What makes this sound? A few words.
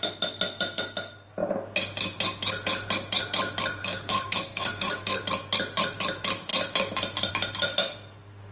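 mortar and pestle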